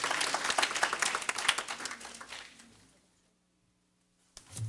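Small audience applauding; the clapping dies away over about three seconds. A single soft knock sounds near the end.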